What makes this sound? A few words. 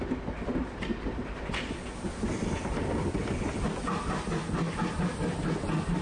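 steam train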